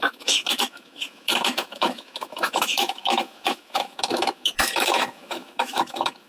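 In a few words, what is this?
lug nuts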